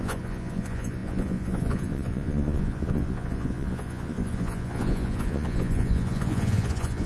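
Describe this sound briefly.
Steady low rumble of a vehicle travelling over a broken, potholed gravel road, with frequent knocks and rattles from the bumps.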